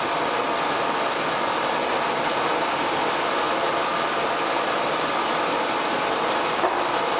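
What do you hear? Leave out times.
Pacemaker lathe running steadily while a carbide tool turns down the diameter of a titanium brake bell.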